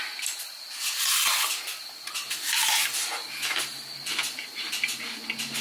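Crisp bites into a raw apple, two loud crunches about a second and a half apart, followed by crunchy chewing with small crackles and a low closed-mouth hum.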